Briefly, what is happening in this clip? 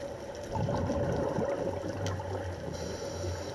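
Scuba diver breathing through a regulator underwater.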